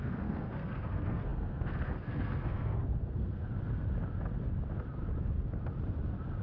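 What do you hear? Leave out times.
Wind buffeting the microphone of a camera on a moving bicycle.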